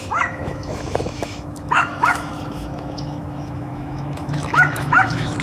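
Dog giving short, high whines, five of them spread across the few seconds, each one brief.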